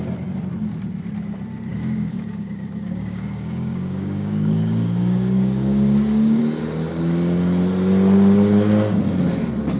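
Turbocharged car engine, heard from inside the cabin, accelerating hard under boost: the revs climb steadily for several seconds, break off briefly about nine and a half seconds in at a gear change, and climb again near the end, with a faint rising whistle above the engine note.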